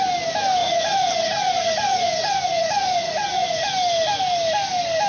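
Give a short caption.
Emergency-vehicle siren sounding a fast, evenly repeating falling yelp.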